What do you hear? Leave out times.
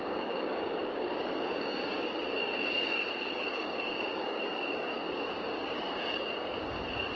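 F-16 fighter jets' engines running on the runway during takeoffs: a loud, steady rush of jet noise under a steady high-pitched whine.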